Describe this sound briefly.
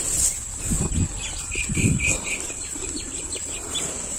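Cows munching and nosing through dry straw fodder, with irregular low rustles and thumps.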